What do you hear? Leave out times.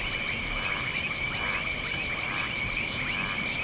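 A steady chorus of insects, several high-pitched trills holding without a break.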